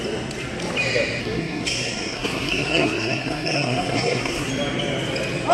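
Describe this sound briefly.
Badminton rally in an echoing sports hall.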